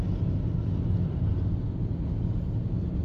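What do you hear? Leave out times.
Steady low rumble of a car driving at highway speed, heard from inside the cabin.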